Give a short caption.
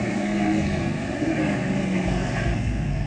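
Chevrolet pickup truck's engine revving while the truck spins donuts in mud, its note rising and falling as the driver works the throttle.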